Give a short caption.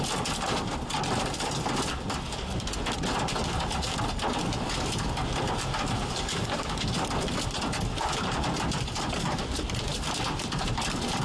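Heavy rain and hail pelting the roof and windshield of a moving vehicle, a dense, steady patter of sharp hits over the hiss of the downpour.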